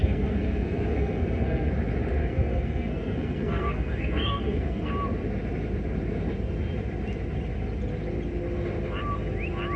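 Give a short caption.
Express train rolling away into the distance, its rumble slowly fading.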